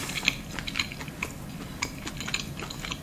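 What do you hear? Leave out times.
Close-miked chewing of a mouthful of sausage dipped in cheese sauce, with wet smacks and small sharp clicks scattered throughout over a steady low hum.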